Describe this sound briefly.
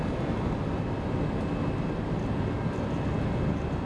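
Airbus A320 jet engines heard from inside the cabin during the takeoff roll.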